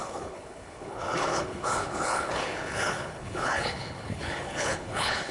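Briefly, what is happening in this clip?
A woman breathing audibly in short, sharp, irregular breaths, about a dozen in a row, unevenly spaced.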